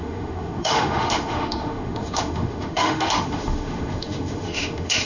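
Numbered balls dropped into a container, a few separate hard clacks, then a quick run of rattling clicks near the end as the container is shaken to mix them.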